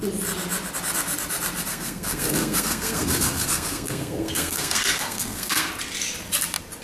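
A block of expanded polystyrene foam being rubbed and scraped by hand, a rough scratchy rasping in many short strokes.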